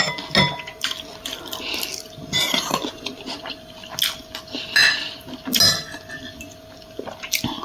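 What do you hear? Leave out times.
Close-up eating sounds: chewing and mouth noises, with a metal spoon and fork clinking and scraping against a ceramic plate in irregular sharp clicks.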